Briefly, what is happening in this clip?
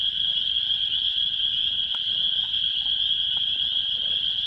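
Dense spring chorus of frogs calling, a steady high-pitched ringing with no breaks.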